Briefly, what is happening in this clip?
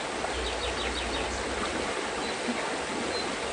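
A shallow, fast mountain river running over stones and pebbles, giving a steady rushing and babbling.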